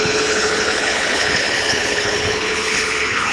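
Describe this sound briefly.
Electric motors and hydraulic pump of a 1:14.5 scale RC excavator and RC tracked loader whining as they work.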